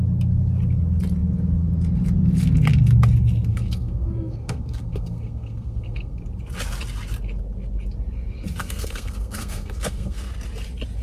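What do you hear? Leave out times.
A crispy fried chicken sandwich being bitten and chewed close to the microphone, with crunching in scattered bursts.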